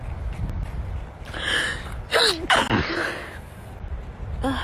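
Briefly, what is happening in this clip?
Women sneezing in fits: several loud sneezes with breaths in between.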